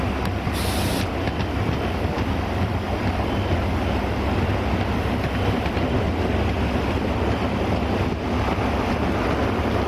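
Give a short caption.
A diesel railcar running along the line, heard from on board: a steady low engine drone mixed with wheel and rail noise.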